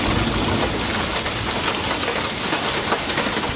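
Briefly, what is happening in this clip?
Hail and rain falling together: a steady, dense hiss, peppered throughout by many sharp ticks of hailstones striking the ground and nearby surfaces.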